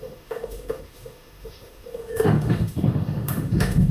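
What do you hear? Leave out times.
Light clicks and taps of a screwdriver and the microscope's housing being handled.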